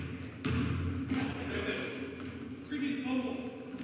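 Basketball bouncing on a hardwood gym floor, a few sharp bounces, with short high sneaker squeaks from players on the court, all echoing in a large gym.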